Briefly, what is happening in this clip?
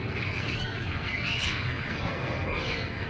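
A flock of wild parrots calling in a palm tree: a loud, continuous chorus of overlapping squawks and screeches.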